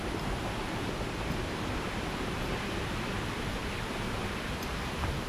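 Steady rushing of flowing water, with one sharp click near the end.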